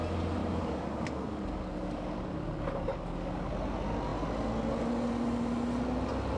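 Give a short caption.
Fendt 724 Vario tractor's six-cylinder diesel engine running under ploughing load, a steady engine note whose pitch drifts slightly up and down as it pulls a reversible plough.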